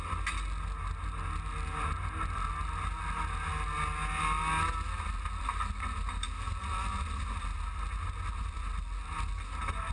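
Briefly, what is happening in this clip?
Racing Dacia Logan's engine heard from inside the cabin under hard driving, its pitch climbing and dropping again and again through the gears, over a heavy low rumble.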